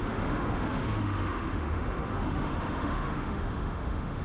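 Steady road traffic: cars driving through a city intersection, a continuous loud rumble with no single standout event.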